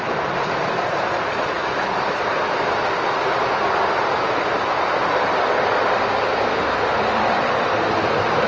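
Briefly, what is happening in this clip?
Model train running along the layout's track, a steady rolling noise of wheels on rail.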